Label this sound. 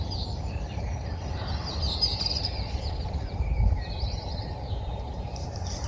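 birds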